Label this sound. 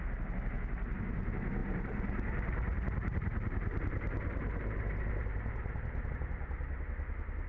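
engine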